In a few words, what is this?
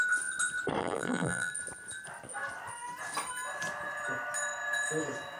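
rooster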